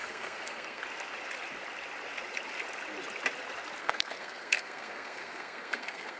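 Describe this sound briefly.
River water flowing steadily over rocks, a constant rushing, with a scattering of short, faint clicks and taps over it.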